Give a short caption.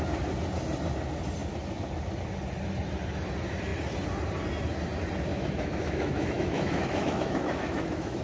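Freight cars of a Norfolk Southern mixed freight train rolling past at track speed: a steady noise of steel wheels on rail, with the clicking of wheels over rail joints.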